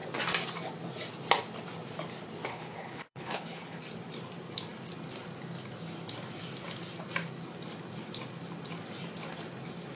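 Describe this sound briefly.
Doberman licking yogurt from a plastic tub held in a hand: irregular wet tongue smacks and clicks against the plastic, over a steady low hum.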